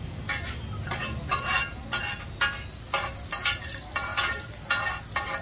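Hoi tod (mussels in batter) sizzling in a hot pan while a metal spatula scrapes and knocks against the pan about twice a second, over a steady low rumble.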